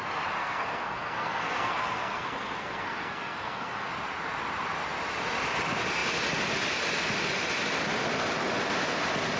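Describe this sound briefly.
Electric passenger trains running on a multi-track mainline, a steady rumble of wheels on rails.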